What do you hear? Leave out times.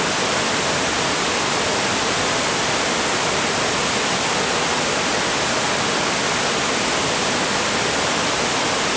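Barron Falls in flood: a torrent of floodwater pouring over rocks and crashing into spray, a loud, steady rushing.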